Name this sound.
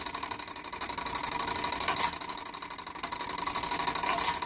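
punch register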